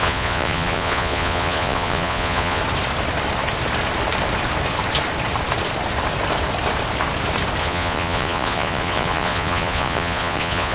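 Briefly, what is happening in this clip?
Heavy rain falling steadily: a dense, even patter with scattered sharper drops.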